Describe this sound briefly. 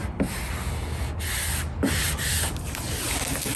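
Clear application tape being peeled off a vinyl decal on a truck's painted body panel.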